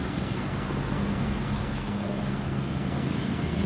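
Road traffic: cars and motorcycles going round the bend, over a steady engine hum.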